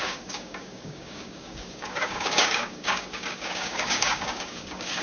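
A thin film of leftover bacon grease sizzling in a hot, nearly empty Copper Chef square pan, coming in irregular short hissy spurts.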